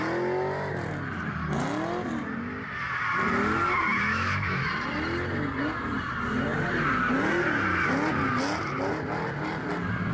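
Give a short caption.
A car's engine revving up and down over and over while its tyres squeal and spin on asphalt as it does donuts. The squeal and engine run on throughout, with no let-up.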